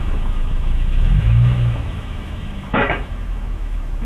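A car's engine fading as the car moves away, with a brief low hum partway through. A single sharp click comes about three seconds in.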